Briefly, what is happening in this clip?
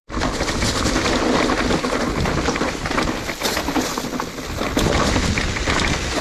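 Mountain bike riding over a rough trail: wind buffeting the microphone over the tyre noise and a steady clatter of small knocks and rattles from the bike.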